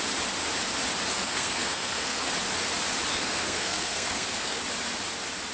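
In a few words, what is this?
waterfall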